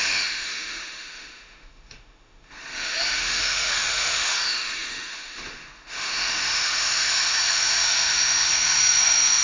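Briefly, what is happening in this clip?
Corded jigsaw cutting through a wooden dowel in three runs.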